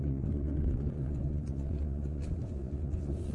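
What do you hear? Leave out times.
A car driving along an open road.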